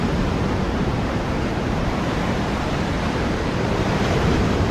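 Ocean surf breaking and washing up a sandy beach, a steady rushing noise, with wind rumbling on the microphone.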